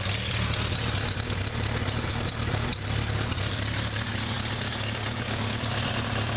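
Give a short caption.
Suzuki Bandit 1200's air/oil-cooled inline-four running through an aftermarket Black Widow stainless exhaust.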